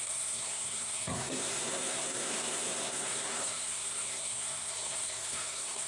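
Diced vegetables, mince and tomato paste sizzling in a stainless steel pot on a gas hob: a steady frying hiss at the sauté stage, before water goes in. There is a single knock just over a second in, and the sizzle is a little louder for the next couple of seconds.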